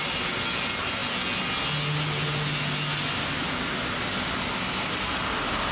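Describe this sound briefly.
Steady mechanical noise of an overhead crane travelling with its suspended steel-plate load through a steel-works hall.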